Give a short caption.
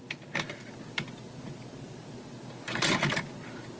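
Metal parts of a home-built nitinol heat engine, perforated metal strips and a swinging weighted arm, clicking and clattering as they move and are handled.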